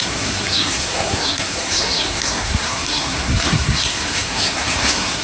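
Small birds chirping in the background, short high notes repeating, with light clicks and a few low thumps in the middle.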